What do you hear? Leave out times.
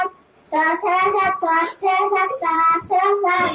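A child singing a tune in a high voice, unaccompanied.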